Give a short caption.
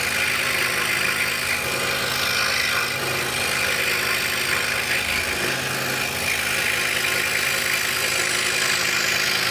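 DeWalt scroll saw running steadily, its blade stroking up and down as it cuts the curves of a wooden puzzle.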